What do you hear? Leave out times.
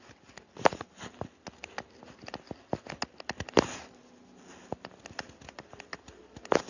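Stylus tapping and scraping on a touchscreen while numbers are handwritten: scattered faint clicks and light scratches, with a few sharper taps.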